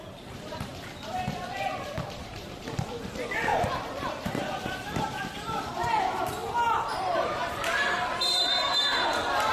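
Basketball bouncing on a concrete court amid the shouts of players and spectators, which grow louder from the middle on. A short high whistle blast comes near the end.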